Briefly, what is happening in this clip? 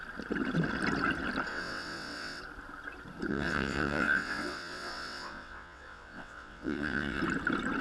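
Scuba breathing heard underwater through the camera housing.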